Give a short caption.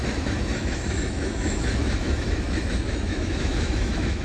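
CN freight train's tank cars and boxcars rolling past close by: a loud, steady rumble and clatter of steel wheels on the rails.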